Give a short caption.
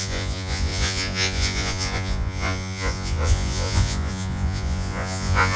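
A boxer-type dog panting in quick, repeated breaths while walking on a leash.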